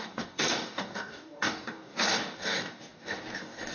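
Metal being handled on a workbench: an aluminium block and tools knocked and slid about, with two sharp clanks about half a second and two seconds in and scraping and rubbing between them.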